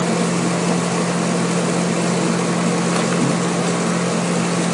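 Steady low hum with an even hiss: background room noise, with no distinct handling sounds.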